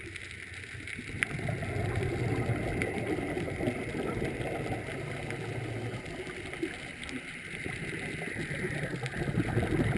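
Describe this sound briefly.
A scuba diver breathing underwater through a regulator.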